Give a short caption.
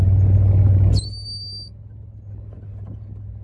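Farm vehicle engine running steadily as it drives across the paddock, heard from inside the cab.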